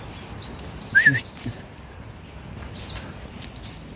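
Small wild birds calling with short high chirps and one held whistle, with a louder two-note chirp a little over a second in, over a low rustling outdoor background.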